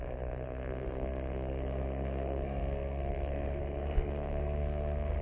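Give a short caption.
Zontes U125 scooter's single-cylinder engine, fitted with an aftermarket Black Widow exhaust, running steadily under throttle, its pitch slowly rising as the revs climb.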